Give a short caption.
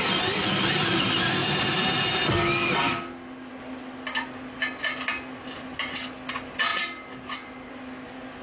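Cordless drill drilling bolt holes through the car's floor.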